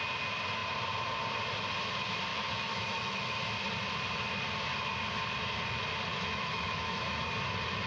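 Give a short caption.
Xian Y-20A's four D-30KP-2 turbofan engines running, a loud, steady jet noise with high whining tones that hold a constant pitch.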